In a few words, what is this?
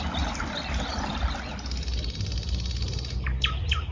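nightingale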